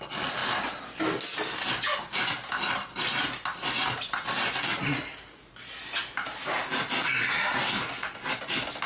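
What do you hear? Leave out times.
Hand carving gouge cutting a wooden woodcut relief block.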